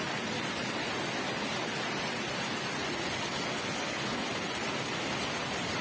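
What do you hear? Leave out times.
Heavy rain pouring down, a steady even hiss.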